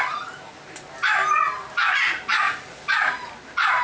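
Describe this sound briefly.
Chihuahua puppies barking in short, high yips as they play.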